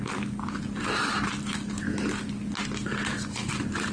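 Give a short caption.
Plastic zip bags and bubble wrap crinkling as they are handled and unwrapped.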